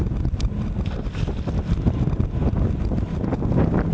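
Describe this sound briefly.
Fishing boat's outboard motor running steadily, a continuous low rumble, with wind buffeting the microphone.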